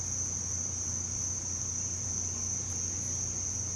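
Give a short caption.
Steady high-pitched insect chorus, a cricket-like trill held at one pitch without a break, over a low steady hum.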